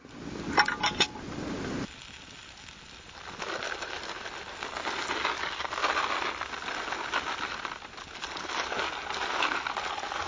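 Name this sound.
food pouring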